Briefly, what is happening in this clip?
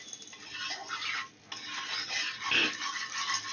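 A spatula knocking and scraping in an iron karahi.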